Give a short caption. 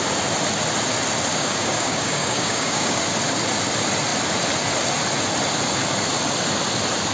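Steady rush of fast-flowing floodwater from an overflowing spring and its swollen stream.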